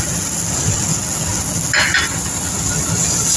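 Diced vegetables sizzling in a stainless steel pan as a wooden spoon stirs them, with one short louder burst about one and a half seconds in.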